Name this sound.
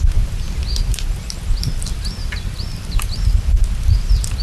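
bird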